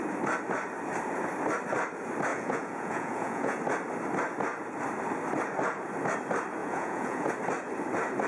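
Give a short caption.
A long freight train of covered hopper wagons rolling past close by: a steady loud rumble with a rapid, continuous clatter of wheels passing over rail joints.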